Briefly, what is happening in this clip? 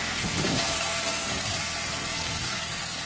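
Yanmar F16 compact tractor's diesel engine running steadily while it mows tall grass with a rear-mounted 115 cm mower.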